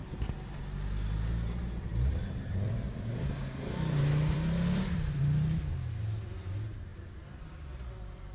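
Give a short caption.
Audi Quattro Turbo's turbocharged five-cylinder engine revving up and falling back again and again as the car spins doughnuts, its tyres spinning and churning through soft mud.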